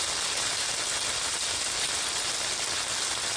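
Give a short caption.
Steady rain falling on an umbrella overhead and on the wet street, an even, unbroken hiss of drops.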